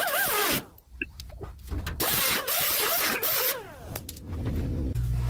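Several short rasping bursts of a small hand-held tool scraping against the steel of a car's inner wheel well, with faint wavering squeals. A low steady hum starts near the end.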